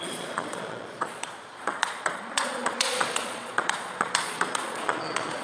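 Table tennis balls struck by paddles and bouncing on the tables, with several tables in play at once: a quick, irregular run of sharp clicks, echoing in a large gym hall.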